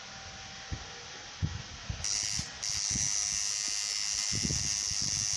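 Tattoo machine buzzing as the needle works into the skin: it starts a little under halfway through, cuts out for a moment, then runs steadily.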